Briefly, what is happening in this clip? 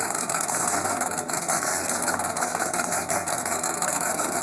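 Powerboat's inboard engines idling steadily on the trailer through open through-transom exhausts.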